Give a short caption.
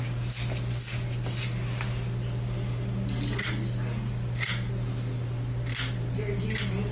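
Small scissors snipping through beard and mustache hair.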